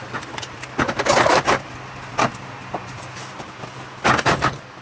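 Knocks and rattles of an NA Mazda Miata's old radiator and its plastic fan shroud being lifted up out of the engine bay: a quick run of knocks a little over half a second in, a single sharp knock, and another quick run of knocks near the end.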